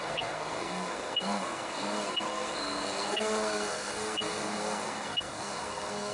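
Radio-control transmitter beeping about once a second as its flight timer counts down, over the hum of the model aerobatic plane's motor and propeller rising and falling in pitch as it flies by.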